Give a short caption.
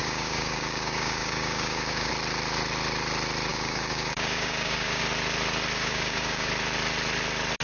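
Small engine driving a water pump, running steadily with an even drone.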